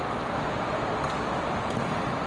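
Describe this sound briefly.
Steady hiss of heavy rain on the hall roof.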